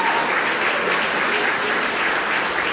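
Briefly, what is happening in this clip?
Audience applauding steadily, with a few short shouts and voices heard over the clapping.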